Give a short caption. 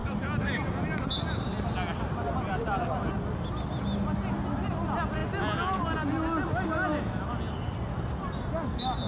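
Football players' scattered shouts and calls across the pitch over a steady background noise.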